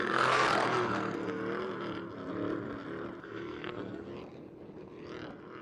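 Off-road race truck's engine running hard as the truck passes close by at speed, with a loud rush of noise as it goes past about half a second in, then fading steadily as it drives away.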